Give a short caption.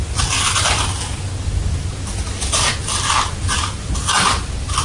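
A metal spoon scraping seeds and stringy pulp out of a halved raw spaghetti squash, in a run of short, irregular scrapes.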